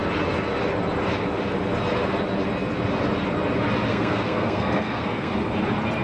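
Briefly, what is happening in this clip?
Jet noise from an Airbus A330-300's two Rolls-Royce Trent 700 turbofans as the airliner climbs out overhead after takeoff.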